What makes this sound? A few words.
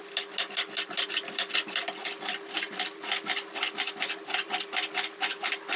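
knife chopping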